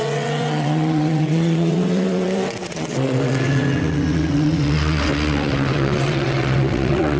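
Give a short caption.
Historic racing car engine climbing a hill at full throttle, its pitch rising through each gear and dropping sharply at the shifts, several times over.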